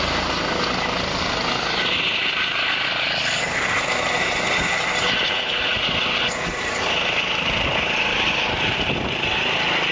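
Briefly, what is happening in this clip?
Eurocopter EC135 (Airbus H135) twin-turbine medical helicopter at take-off power, lifting off and climbing away: loud, steady turbine whine over rotor noise.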